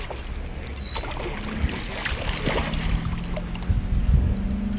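Baitcasting reel being cranked to retrieve a lure, a steady low whir starting about one and a half seconds in. Wind rumbles on the microphone underneath.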